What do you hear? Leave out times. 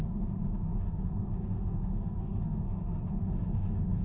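Car driving at motorway speed: a steady low rumble of tyres and engine.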